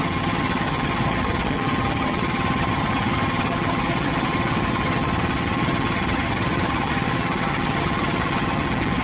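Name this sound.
sawmill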